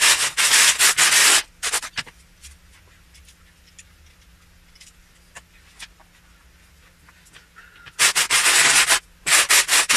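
Loose Lego bricks being rummaged by hand in a plastic storage tub, a dense clattering rustle of small plastic pieces. It comes in two spells, one of about two seconds near the start and another in the last few seconds, with only a few faint clicks between.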